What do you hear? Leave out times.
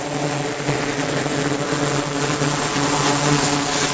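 Twin turboprop engines of an E-2 Hawkeye running.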